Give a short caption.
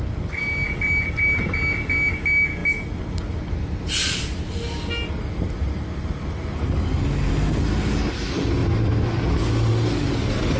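City transit bus pulling away from a stop.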